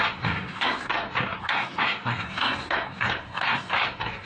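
Wooden handloom weaving a silk sari, clacking in a quick steady rhythm of about three strokes a second, with a sharper knock now and then.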